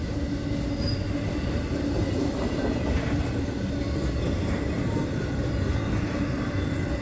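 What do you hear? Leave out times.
CSX intermodal freight train's container cars rolling past: a steady rumble of steel wheels on the rails.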